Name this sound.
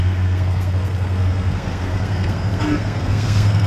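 diesel locomotive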